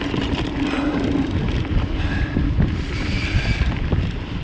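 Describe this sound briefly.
Mountain bike rolling fast along a dirt singletrack: tyre noise and the bike rattling and knocking over small bumps, with wind buffeting the microphone.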